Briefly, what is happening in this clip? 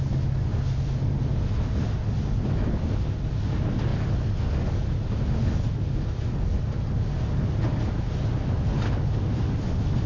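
Suzuki 50 hp four-stroke outboard running steadily with the boat under way, under heavy wind buffeting on the microphone. The chop slaps against the hull a few times.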